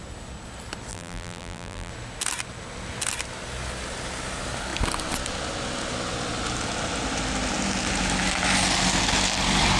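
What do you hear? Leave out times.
A fire-brigade vehicle drives up and passes close by.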